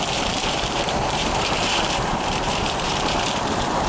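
Steady rushing noise of a vehicle driving on a wet road in rain, tyre, wind and rain sounds blended together.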